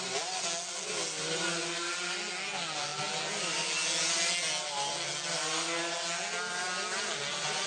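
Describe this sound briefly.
Several 125cc two-stroke underbone race motorcycles at full throttle, their buzzing engines overlapping and rising and falling in pitch as they pass one after another.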